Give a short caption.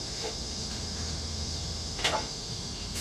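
Aerosol spray-paint can spraying in a steady hiss, growing stronger for a moment now and then.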